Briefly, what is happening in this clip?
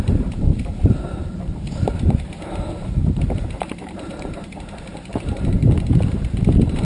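Uneven low wind rumble on the camera microphone, with scattered knocks and rattles from a mountain bike being pushed up rough stone steps.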